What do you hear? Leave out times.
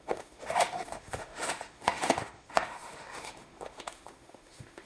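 Hands opening a small cardboard box: a run of scrapes, taps and rubs as the box is slid and the lid worked open.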